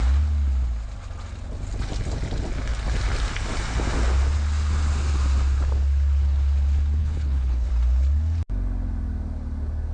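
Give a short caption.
Honda Ridgeline pickup's V6 engine revving as it drives along a muddy trail, its pitch rising and falling with the throttle.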